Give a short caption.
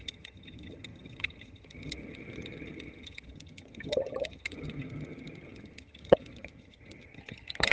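Camera housing plunging into seawater: splashes and bubbling gurgles.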